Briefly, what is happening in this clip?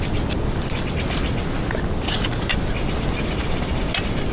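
Steady low outdoor rumble with a handful of sharp clicks and ticks scattered through.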